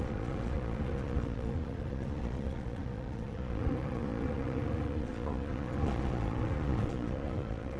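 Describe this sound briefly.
Mercedes-Benz OM906LA six-cylinder turbodiesel of a Citaro O530 bus, heard from inside the cabin at the rear, running under way. Its note rises and falls as the bus drives.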